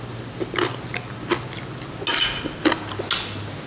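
A person chewing a mouthful of spicy Thai salad with noodles, with soft wet mouth clicks and smacks, a louder smack a little past two seconds in and a sharp click just after three seconds.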